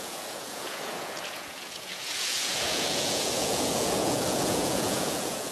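Small sea waves breaking and washing up a pebble beach: surf hissing, with one wave building about two seconds in, loudest a couple of seconds later, then easing off.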